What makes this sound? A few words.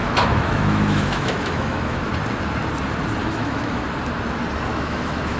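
outdoor ambience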